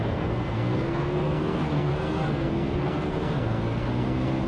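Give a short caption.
ATV engine running under throttle, its pitch climbing and dropping again and again as the rider speeds up and eases off.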